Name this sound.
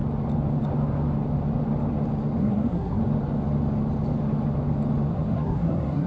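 engine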